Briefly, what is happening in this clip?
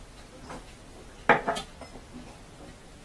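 A metal mesh sieve and a small dish knocking and clinking against a mixing bowl as flour and baking powder are tipped in for sifting. There are four short knocks.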